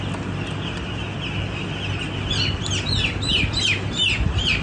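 A flock of eight-day-old broiler chicks peeping. From about halfway in, the peeps grow louder and come fast: quick falling cheeps, several a second.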